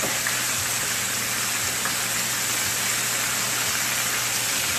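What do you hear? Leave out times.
Pieces of seasoned butterfish sizzling steadily in hot oil in a frying pan.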